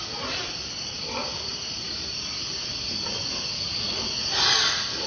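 Pigs jostling in a crowded pen with grunts and rasps over a steady high-pitched whine, and a louder harsh squeal-like burst near the end.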